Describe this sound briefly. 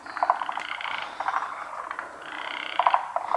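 A large chorus of frogs, many calling at once in overlapping trains of rapid pulsed croaks that swell and ease in loudness.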